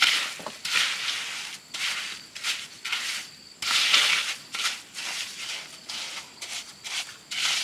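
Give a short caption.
Sand and cement being worked with hand tools.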